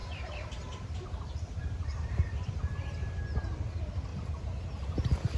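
Outdoor ambience: a steady low rumble with faint, distant bird calls, including a thin held whistle about two and a half seconds in. A few soft clicks come near the end.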